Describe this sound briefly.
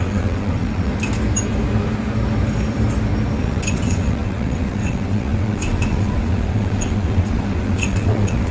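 A metal spoon clinking against a drinking glass of calamansi juice as the seeds are scooped out: light clinks at irregular intervals over a steady low hum.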